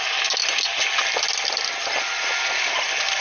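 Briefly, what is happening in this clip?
Scattered light clicks and metallic clinks of hand tools and parts being handled while a motorcycle's front wheel and front fork legs are taken off, over a steady faint hiss.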